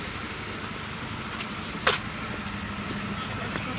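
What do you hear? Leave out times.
Outdoor background noise with a steady low hum, broken by a few sharp, irregularly spaced clicks.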